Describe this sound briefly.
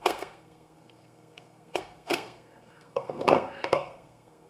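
Knife cutting and prying at a cardboard box.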